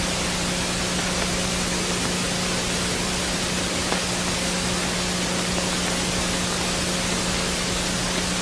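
Steady hiss of recording noise with a low, constant electrical hum underneath.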